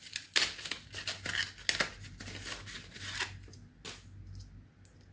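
Kraft paper envelope being torn open and handled: a string of short, crisp paper rustles and tears as the stamp inside is pulled out.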